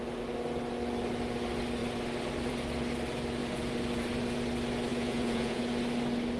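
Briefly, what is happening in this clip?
Electric garage door opener running as the overhead door rolls open.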